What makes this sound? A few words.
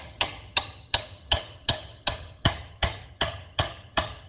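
tapping tool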